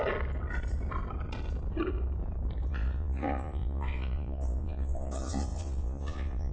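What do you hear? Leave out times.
Motorcycle engine running with a steady low hum, with faint scattered clicks and clinks over it.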